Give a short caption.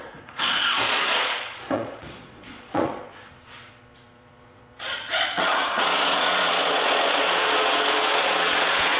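Cordless impact driver driving wood screws into 2x4 framing: a few short runs.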